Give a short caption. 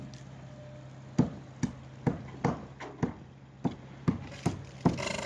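Irregular sharp knocks and bangs of wood as old roof plank sheathing is torn off and broken boards are thrown down onto a debris pile.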